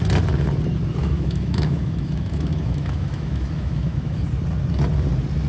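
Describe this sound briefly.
A procession of heavy touring motorcycles riding past one after another: a steady, deep engine rumble.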